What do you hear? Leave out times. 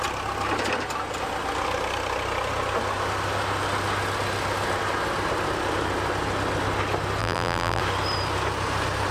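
Priestman Tiger vintage cable excavator's engine running steadily as the machine digs, with a few sharp knocks along the way.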